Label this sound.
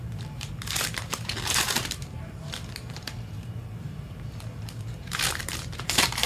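card pack wrapper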